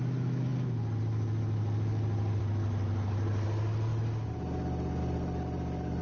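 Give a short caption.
Large engine of a custom show truck heard from inside its open cab.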